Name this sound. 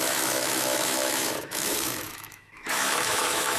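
electric ratchet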